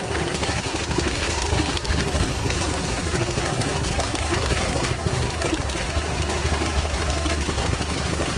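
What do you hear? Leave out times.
Engine of an early Case tractor with steel wheels running steadily.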